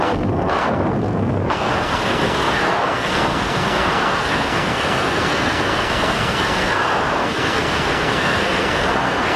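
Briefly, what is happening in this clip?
Loud, steady rush of freefall wind buffeting a wrist-mounted camera's microphone during a tandem skydive.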